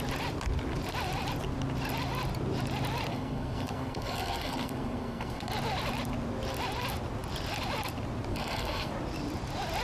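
Shimano baitcasting reel being cranked steadily to reel in a small hooked fish, its handle and gears giving a continuous mechanical whir, with a few sharp clicks along the way and a low hum underneath.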